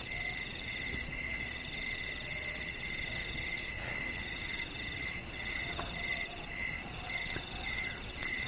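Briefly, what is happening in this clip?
Night chorus of crickets and other insects in the forest: a steady high trill.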